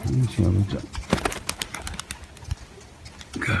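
A man's voice murmuring briefly, then a scatter of light sharp clicks, and near the end a man's voice again.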